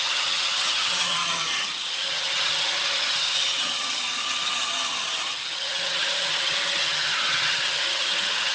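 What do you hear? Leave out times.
Angle grinder with a cutting disc running under load as it cuts a hole through a sheet-metal control-panel enclosure: a steady grinding hiss over a held motor whine, broken off briefly a few times.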